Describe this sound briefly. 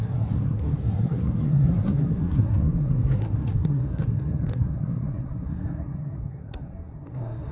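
Car cabin noise while driving on wet roads: a steady low engine and tyre rumble with a wash of road spray, and scattered sharp ticks on the windscreen.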